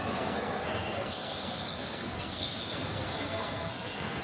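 Basketball game in a gym: the ball bouncing on the court and several short, high sneaker squeaks, over a steady hum of voices in the hall.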